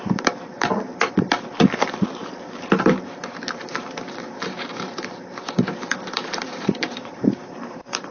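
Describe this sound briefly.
Irregular clicks and taps of hands handling a cardboard box and a small plastic camera charging case, with light rustling of paper packaging in between.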